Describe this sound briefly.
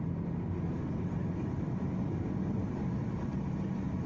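Boeing 737-800's CFM56-7B turbofan engines running, heard inside the cabin as a steady low rumble with a hum that rises slightly in pitch.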